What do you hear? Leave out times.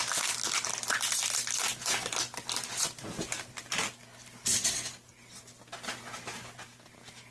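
Foil Pokémon trading-card booster pack wrappers crinkling and tearing as they are opened by hand, in irregular spells of sharp crackling with short quiet gaps.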